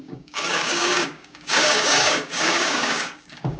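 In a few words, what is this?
cordless driver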